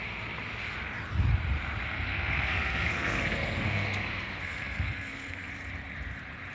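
Cars and a pickup truck driving past close by on a road, their tyre noise and engine rumble swelling to a peak about two and a half seconds in and then fading as they move off.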